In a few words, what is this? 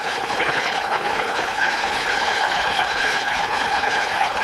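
passenger train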